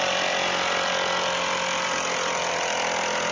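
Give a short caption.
Garden tractor engine running hard as it pulls a weight-transfer sled, its pitch sagging and rising as it labours under the load.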